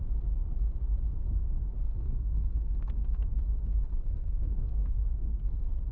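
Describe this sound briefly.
Car driving slowly on a dirt road, heard from inside the cabin: a steady low rumble of engine and tyres, with scattered clicks and ticks throughout.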